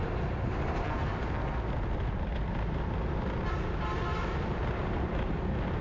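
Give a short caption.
Steady wind and road rush from a vehicle riding through city streets.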